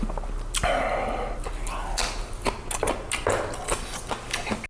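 Close-miked eating sounds: biting into and chewing a raw green chili pepper, a run of crisp crunches and wet mouth clicks. The sound cuts out abruptly near the end.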